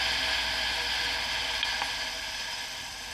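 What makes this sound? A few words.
motorcycle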